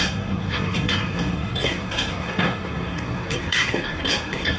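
Irregular sharp clicks and clinks of tableware and shellfish shells handled while eating slipper lobsters, about a dozen in all, over a low hum that fades out in the first two seconds.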